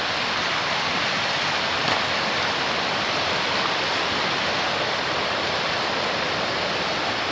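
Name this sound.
rapids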